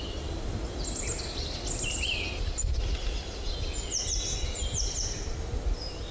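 Outdoor woodland ambience: songbirds calling in short phrases of high, quick, downward-sliding notes, repeated every second or so, over a low steady rumble.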